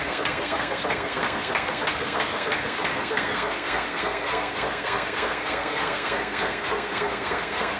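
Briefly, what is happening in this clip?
Power hammer striking a red-hot steel bar in rapid, steady repeated blows while it is forged into nippers, with a steady hum underneath.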